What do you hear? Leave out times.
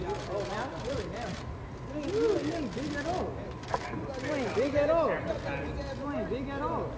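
Indistinct male speech at a fairly low level, a man talking with the words not clear enough to make out.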